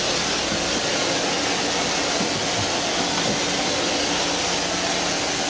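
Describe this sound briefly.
Pressure sprayer running steadily: an even, unbroken hiss of spray from a hand lance, with a faint steady hum under it, as hoof-treatment solution is sprayed onto cows' hooves.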